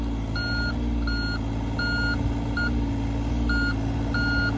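John Deere 35G mini excavator's diesel engine running steadily, with its travel alarm giving about seven beeps of uneven length from about half a second in, the sign that its tracks are moving.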